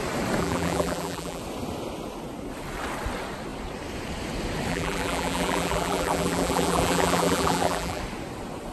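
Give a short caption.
Small ocean waves breaking and washing up a sandy beach.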